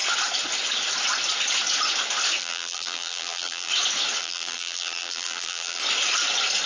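Steady trickle of running water with a dense fine crackle, unchanging throughout.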